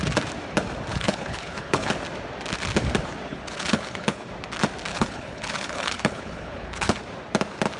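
Aerial firework shells bursting in quick, irregular succession: sharp bangs several times a second over a continuous background of noise.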